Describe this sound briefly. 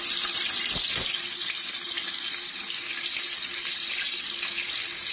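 Batter-coated chicken strips deep-frying in hot oil: a steady sizzle of bubbling oil.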